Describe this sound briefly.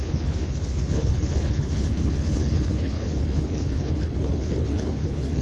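An ES2G Lastochka electric train running, heard from inside the passenger car.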